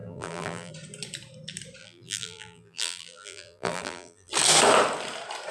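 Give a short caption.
Light plastic clicks as a ripcord is fed into a Beyblade launcher.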